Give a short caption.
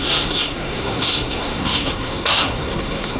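A metal spatula scrapes and clatters against a large wok as chicken, shredded cabbage and rice are stir-fried, over a steady sizzle of frying food, with many quick knocks of the spatula on the pan.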